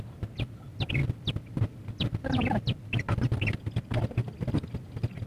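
Short, irregular clicking calls from an animal, the loudest about two and a half seconds in.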